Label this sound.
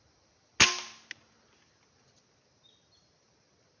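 air rifle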